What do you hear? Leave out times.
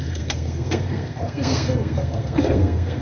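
Motorcycle engine idling steadily, a low pulsing hum.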